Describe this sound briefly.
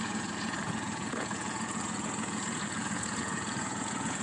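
A boat's engine running steadily at low speed while trolling, a continuous even hum.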